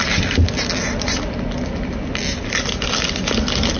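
Thick clear plastic sleeve crinkling and crackling as it is pulled and peeled off a card box, with one dull thump about half a second in.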